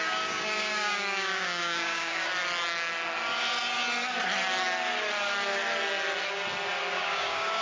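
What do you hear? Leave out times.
Several small racing motorcycles at high revs, their engine notes overlapping and repeatedly rising and falling as they come down the straight and pass.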